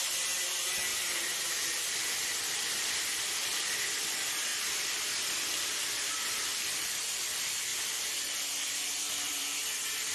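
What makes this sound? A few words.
angle grinder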